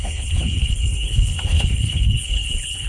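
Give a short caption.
Steady high-pitched trilling of night insects, unbroken throughout, over a low rumble with a few short knocks.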